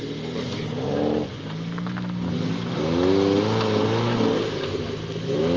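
Suzuki SJ off-roader's small four-cylinder petrol engine revving up and down repeatedly under load as it crawls up a rock mound. The revs rise and fall in short surges and get louder about halfway through.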